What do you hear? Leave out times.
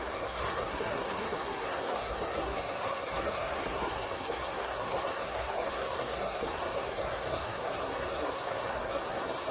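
Shallow river running over a stony riffle: a steady rush of water.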